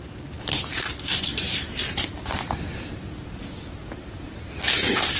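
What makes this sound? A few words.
plastic bag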